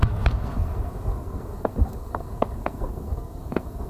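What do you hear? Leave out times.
Aerial firework shells bursting.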